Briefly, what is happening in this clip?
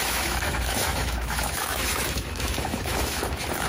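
Tissue paper rustling and crinkling in a gift box as a pebble-leather bag and its pouch are handled and set down, with a few faint taps.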